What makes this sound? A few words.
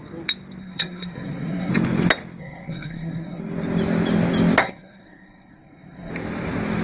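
hammer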